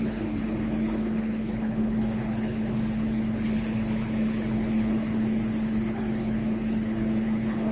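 Steady mechanical hum at one constant pitch, with a weaker lower hum and a faint even rush beneath it.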